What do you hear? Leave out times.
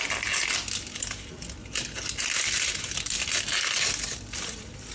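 Papery crinkling and tearing in several irregular bursts as onions are handled and cut.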